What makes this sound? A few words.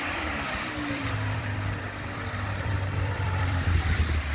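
car engine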